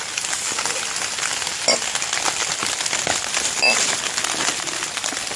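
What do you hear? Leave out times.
Shrimp being tipped from a glass bowl into a ceramic bowl of oil marinade.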